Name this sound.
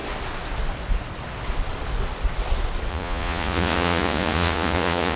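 ocean waves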